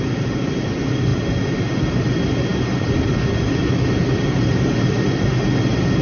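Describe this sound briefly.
Steady drone of running shop machinery: a low hum under an even hiss, unchanging throughout.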